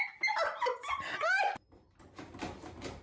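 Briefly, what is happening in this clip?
Squealing, rising whines from an animal, tagged as a dog. After a cut, a run of faint rapid scratching and clicking at a closed interior door as a dog works at it from the other side.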